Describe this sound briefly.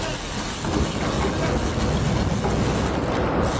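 Steady rushing noise of wind on the microphone and a boat running through choppy sea.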